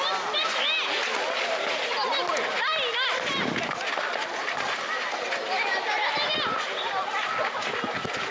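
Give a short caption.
Voices of players and spectators shouting and calling out across an open football pitch during a youth match, with many voices overlapping.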